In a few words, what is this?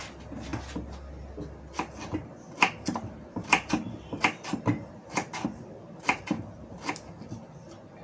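boiling pot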